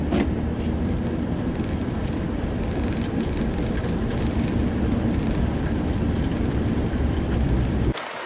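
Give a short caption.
Road noise inside a moving vehicle: a steady low rumble of tyres and engine on a road covered in hail slush and meltwater.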